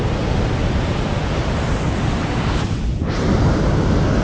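Steady rush of fast whitewater from river rapids, mixed with wind buffeting the microphone, briefly dipping about three seconds in.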